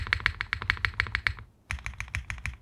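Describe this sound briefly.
Typing on a Singa Unikorn mechanical keyboard with factory-lubed HMX Cheese linear switches, a polypropylene plate and GMK keycaps.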